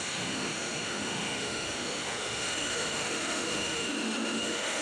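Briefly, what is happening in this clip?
Corded electric rotary polisher with a wool buffing pad running against a car's painted body panel, a steady motor whine that wavers slightly in pitch as the pad is worked over the paint.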